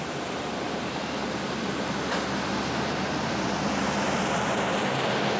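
DF11 diesel-electric locomotive running slowly past with its diesel engine humming steadily, the sound mixed with wheel-on-rail noise and growing louder as it passes beneath; one sharp click about two seconds in.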